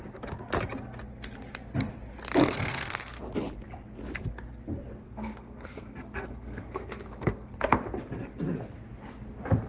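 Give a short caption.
Small objects being handled: an irregular string of light clicks, taps and knocks.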